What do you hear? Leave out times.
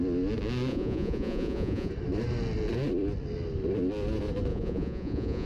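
2002 Honda CR250's two-stroke single-cylinder engine being ridden hard, heard close from the rider's helmet camera, its pitch rising and falling constantly as the throttle is opened and shut through the track's hills and turns.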